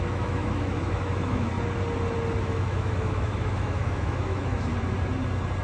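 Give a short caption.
DD51 diesel-hydraulic locomotive idling while standing, its twin V12 diesel engines giving a steady low hum.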